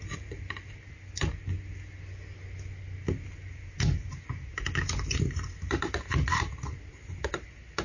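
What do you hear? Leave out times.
Razor knife shaving the excess lead of a freshly installed plug flush on a Weber IDA carburetor's cast body.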